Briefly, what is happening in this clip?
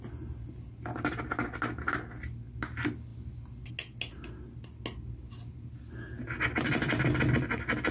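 A metal spoon scraping inside a tin of baking soda and clinking against the tin and a plastic funnel, as the powder is scooped and spooned into a car battery's cells.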